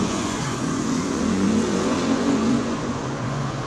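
Street traffic ambience: a steady hum of car traffic.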